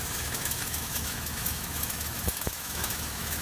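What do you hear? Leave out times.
Engine-driven welding machine on a pipeline rig running steadily.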